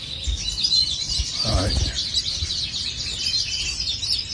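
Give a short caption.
Canaries chirping and twittering continuously, many short high chirps and trills overlapping.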